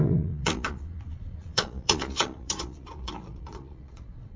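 A knock, then a run of sharp, irregular metal clicks and clinks from hand tools and fittings being worked around a truck's suspension air bag.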